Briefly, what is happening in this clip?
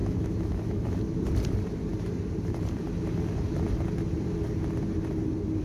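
Cabin sound of a BMW Z4 3.0i on the move on a snowy road: its M54 3.0-litre straight-six running steadily under the rumble of tyres and road noise.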